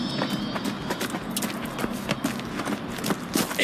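Quick, irregular footsteps on a leaf-strewn dirt trail, mixed with handling knocks from the phone being carried. There is a louder burst just before the end.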